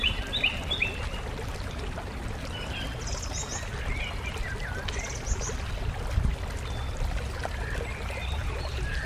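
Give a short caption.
A songbird singing short series of four or five quick downslurred chirps, repeated a few times, with a few higher chirps between, over a steady rushing background noise.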